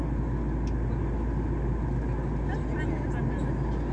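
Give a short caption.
Airliner cabin noise in flight: a steady, deep rumble and rush from the engines and the air streaming past, heard inside the cabin and holding the same level throughout.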